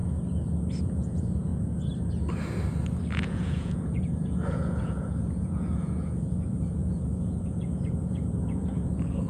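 Outdoor field ambience: scattered short bird chirps and insects over a steady low hum, with a brief rustle about two and a half seconds in.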